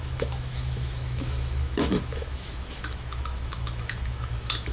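A Ramune soda bottle being handled: a few light clicks and one sharp knock about two seconds in, over a steady low hum.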